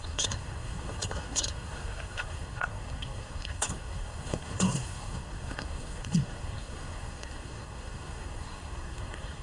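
Floodwater of the swollen River Váh rushing steadily close by, with several short sharp splashes or taps, the loudest a little under five seconds in.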